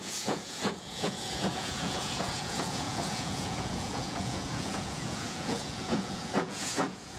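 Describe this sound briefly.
Steam locomotive hauling a passenger train past at close range.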